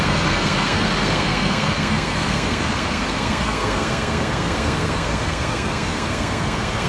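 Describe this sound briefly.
2007 Scania K230UB bus's diesel engine running steadily with a strong low hum, heard from inside the passenger cabin.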